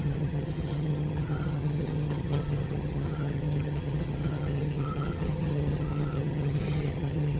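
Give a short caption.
CSX empty coal hopper train rolling past: a steady low rumble of wheels on rail, heard from inside a car.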